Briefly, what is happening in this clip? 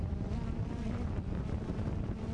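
DJI Phantom 2 quadcopter's motors and propellers buzzing in flight, the pitch wavering up and down as the motors speed up and slow down, with wind buffeting the microphone.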